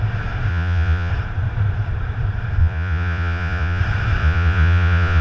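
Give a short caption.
Wind rushing over the camera microphone of a paraglider in flight: a steady low buffeting rumble with a hiss.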